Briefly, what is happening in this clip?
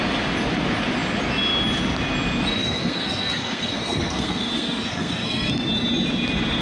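Porch wind chimes ringing on and on in gusty storm wind, their tones layered over a steady rush of wind.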